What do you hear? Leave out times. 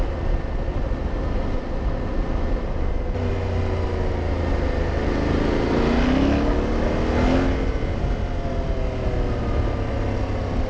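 Motorcycle engine under way.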